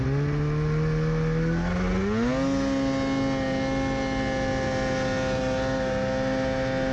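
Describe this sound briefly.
Snowmobile engine under heavy throttle in deep powder.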